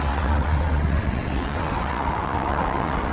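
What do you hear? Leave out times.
Road traffic on a multi-lane highway: a steady hiss of car tyres and engines.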